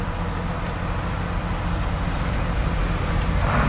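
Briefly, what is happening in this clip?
Truck engine running steadily, heard from inside the cab, with traffic passing outside.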